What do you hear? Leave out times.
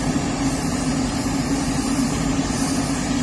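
Komatsu PC200-8 hydraulic excavator's diesel engine running steadily at working revs under hydraulic load.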